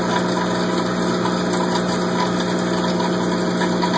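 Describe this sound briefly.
Aquarium pump humming steadily, with water bubbling in the tank.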